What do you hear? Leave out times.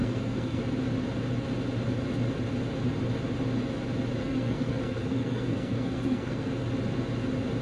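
Steady mechanical hum and whir of a running motor, unchanging in pitch and level.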